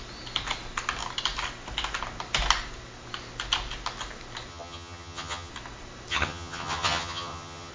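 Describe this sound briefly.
Typing on a computer keyboard: irregular runs of key clicks broken by short pauses.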